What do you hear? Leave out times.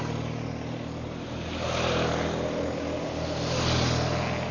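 Three motorcycles pass one after another, their engines growing louder as they approach.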